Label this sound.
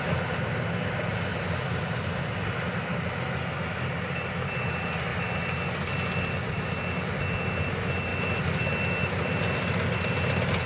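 combine harvester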